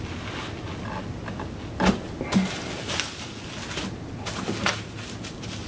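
Bubble wrap rustling and crinkling as it is handled and folded around a plastic-wrapped cutting board, with a few sharper crackles.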